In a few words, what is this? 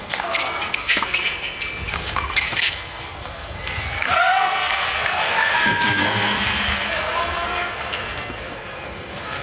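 tennis rally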